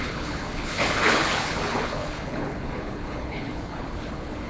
New Taipei City, Taiwan - Construction
9 November 2012